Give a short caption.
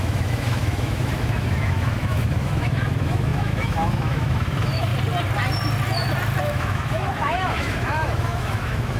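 Busy market street ambience: people talking among themselves, with motorbike engines running and a steady low hum throughout.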